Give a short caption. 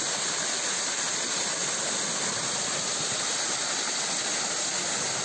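Small artificial waterfall pouring steadily into a shallow pool, splashing down over a person standing under it.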